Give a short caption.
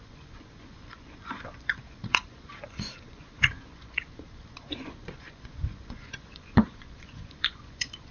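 Close-miked eating: chewing and wet mouth smacks of chicken curry with rice eaten by hand, as scattered sharp clicks.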